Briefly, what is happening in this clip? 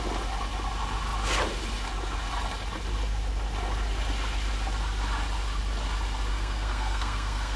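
Concrete pump's engine running steadily as it pumps concrete.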